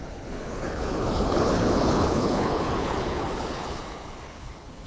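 Ocean surf breaking and washing up the beach, swelling about a second in and fading away near the end, with wind buffeting the microphone.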